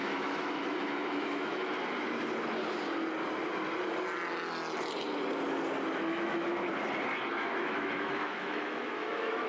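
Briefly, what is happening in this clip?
A pack of pickup-bodied race trucks running at race speed on a paved oval. Several engines are heard at once, their pitch rising and falling as the trucks lift for the turns and accelerate past.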